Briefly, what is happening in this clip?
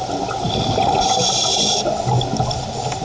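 Underwater sound of scuba breathing through a regulator.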